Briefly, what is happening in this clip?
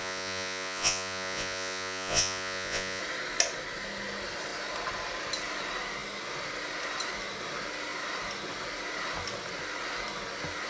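Electric hand mixer running steadily, its beaters churning a thick mixture in a stainless steel bowl.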